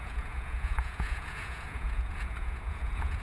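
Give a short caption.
Wind buffeting the microphone of a camera on a bicycle riding along a dirt road, over a steady hiss of tyres rolling on dirt and gravel, with a few small clicks and rattles from the bike.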